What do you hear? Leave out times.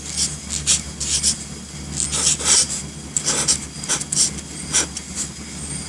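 Artline felt-tip marker drawing on paper: quick short strokes in irregular runs, a few of them sharper and louder.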